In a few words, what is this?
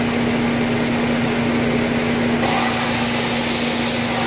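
belt sander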